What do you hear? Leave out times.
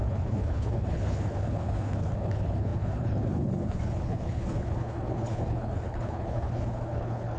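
Moving city bus heard from inside: a steady low engine drone over road noise.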